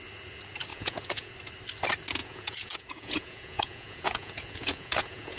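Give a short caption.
Irregular metal clinks and light knocks of a wrench and steel parts being handled at a shaper's machine vise while the workpiece setup is changed.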